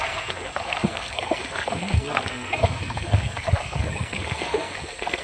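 Small splashes and water lapping as fish break the surface of a shallow river, a steady scatter of faint ticks over the river's flow.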